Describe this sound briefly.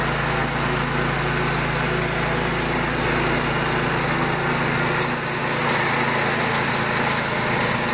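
Cub Cadet 1250 garden tractor's engine running steadily as the tractor drives across the lawn.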